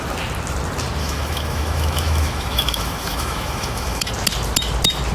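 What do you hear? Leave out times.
A copper-headed hammer driving a tent peg through the corner loop of a canvas tent into the ground.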